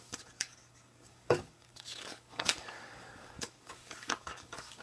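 Pages of a large paper instruction booklet being handled and turned: scattered soft rustles and short, sharp paper clicks.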